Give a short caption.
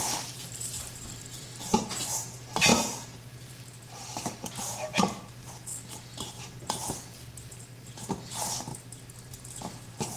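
Hands tossing coarse dry crumbs in a stainless steel bowl: irregular rustling and crunching with light knocks on the bowl, over a steady low hum.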